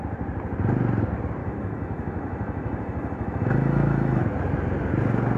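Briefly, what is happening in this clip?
Classic Legends Yezdi Roadster's single-cylinder engine running under way with steady road and wind noise, the engine note easing off and picking up again a few times.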